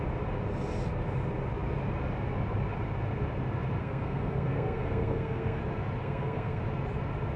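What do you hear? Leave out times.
Electric commuter train running at speed, heard from inside the carriage: a steady rumble of the wheels on the rails with faint steady hums above it.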